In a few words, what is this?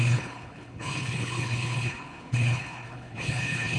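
washing machine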